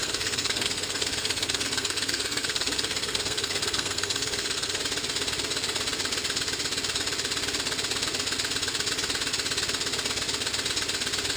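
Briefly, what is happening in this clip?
Stuart 4A steam engine running fast and steady under load, its exhaust steam beating in a rapid, even rhythm over a constant hiss as it drives an alternator lighting a 100 W bulb.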